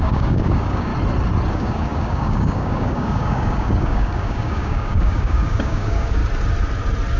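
Wind buffeting the microphone in gusts, over the steady noise of road traffic alongside.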